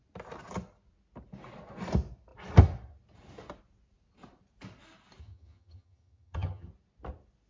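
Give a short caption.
Nespresso capsule machine's top lever being worked by hand: a run of plastic clicks and clunks.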